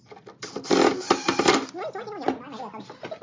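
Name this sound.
impact driver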